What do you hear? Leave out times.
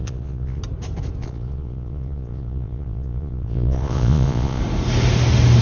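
Automatic car wash heard from inside the car: spray rushing over the body and glass.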